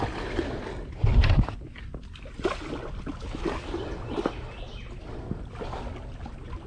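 A large catfish splashing and sloshing at the surface of shallow water at the bank as it is led in on the line, with one louder splash about one and a half seconds in and smaller splashes after.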